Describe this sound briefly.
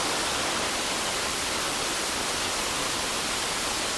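Rolls-Royce Avon turbojet of an English Electric Lightning F.6 running at full power with the afterburner lit. The result is a steady, very loud rushing noise, heavy in the highs and thin in the bass.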